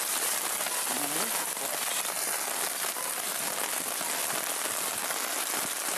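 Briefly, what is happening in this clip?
Heavy rain pouring onto a flooded street, a loud steady hiss of falling water.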